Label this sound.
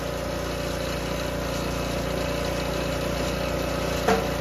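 log splitter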